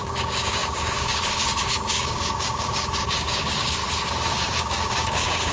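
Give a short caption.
Gravity-feed airbrush spraying a first base coat of paint onto small plastic model parts: a steady hiss of air and paint that swells and eases in short pulses, over a steady hum.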